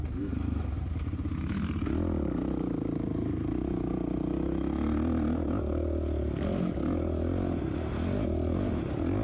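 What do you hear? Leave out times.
2007 Suzuki RM-Z450 motocross bike's single-cylinder four-stroke engine at race pace, revving up and easing off repeatedly with throttle and gear changes. Heard from the rider's own position on the bike.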